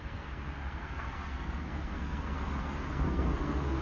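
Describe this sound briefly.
JNR 475-series electric multiple unit pulling slowly into the station.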